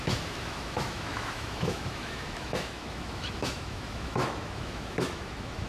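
Sharp single knocks repeating at an even pace, a little more than one a second, like steady chopping or hammering.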